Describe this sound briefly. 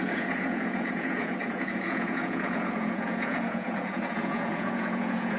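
Harbor Freight 1-1/4 cubic ft portable electric cement mixer running steadily, its drum turning a load of concrete mix.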